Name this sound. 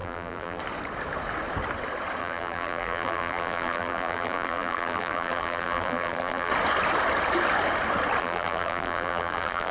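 grass rustling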